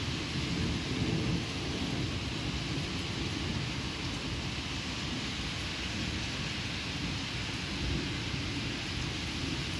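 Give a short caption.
Heavy rain falling steadily.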